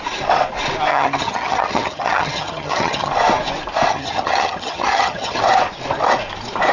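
Several pole lathes turning bowls, the hook tools shaving the wood in repeated rasping cuts roughly every half second, with a few sharper knocks among them.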